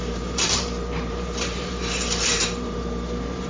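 Two brief rustling handling noises, one about half a second in and a longer, louder one in the middle, over a faint steady electrical hum.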